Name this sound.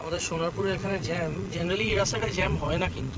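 car interior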